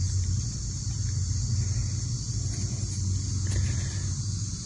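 Steady high-pitched insect chorus over a low, steady rumble, with a few faint ticks in the middle.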